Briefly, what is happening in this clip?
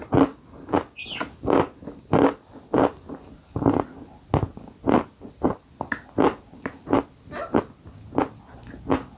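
A person chewing a mouthful of pastry close to the microphone, with her mouth closed.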